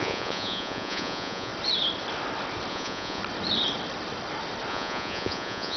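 A short high call that slides downward repeats four times, roughly every two seconds, from an unseen animal, over a steady background hiss. A few faint sharp clicks fall in between.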